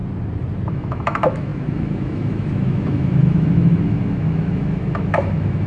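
A few sharp clicks, a quick cluster about a second in and one more near the end, over a steady low hum.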